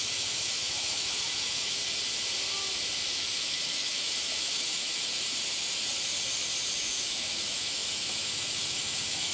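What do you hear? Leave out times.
Steady, high-pitched hiss of a summer cicada chorus, continuous and unchanging.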